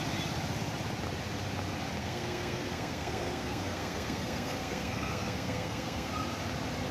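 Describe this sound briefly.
Traffic driving through a flooded street: engines of auto-rickshaws, cars and trucks running steadily, with water swishing and splashing around their wheels.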